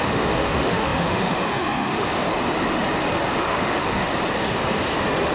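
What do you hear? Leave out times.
Container wagons of a long freight train rolling steadily past, with wheels squealing on the curved track.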